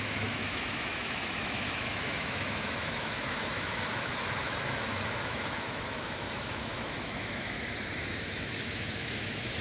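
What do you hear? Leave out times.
Fountain jets in KLCC Park's Lake Symphony pool splashing back into the water: a steady, even rush of falling water.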